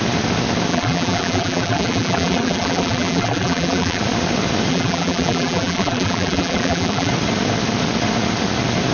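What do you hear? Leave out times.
Full-scale 3D-printed rotating detonation rocket engine combustor firing steadily during a hot-fire test: a loud, unbroken rushing noise with a steady tone running through it.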